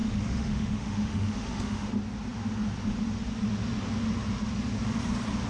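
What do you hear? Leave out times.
Steady road noise from cycling on a wet road in the rain: a continuous rumble and hiss of tyres and motor traffic, with cars and a lorry passing close by.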